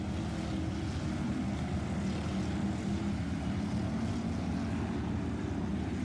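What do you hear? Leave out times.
Several stock car engines running on a dirt track, a loud, continuous drone whose pitch wavers up and down as the cars accelerate and pass.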